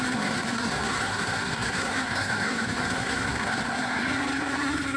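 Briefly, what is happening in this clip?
Eachine Wizard X220 quadcopter's brushless motors and propellers whining, the pitch swooping up and down with throttle.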